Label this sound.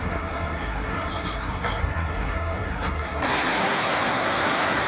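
river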